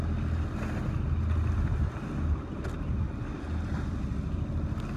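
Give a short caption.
Engine of a wooden outrigger boat (bangka) running steadily under way, with water rushing past the hull and wind buffeting the microphone.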